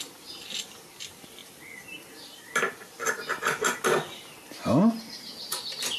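Light metal clicks and clinks as the clamping parts of a saw-blade sharpening machine are handled and fitted by hand, with a short rising squeak midway and a fast, even ticking near the end.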